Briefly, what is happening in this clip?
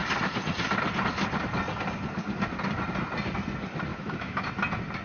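BR Standard 4MT 2-6-4 tank steam locomotive working a passenger train past: steam exhaust and carriage wheels clattering over the rail joints.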